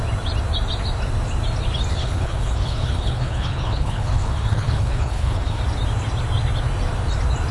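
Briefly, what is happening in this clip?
Outdoor ambience.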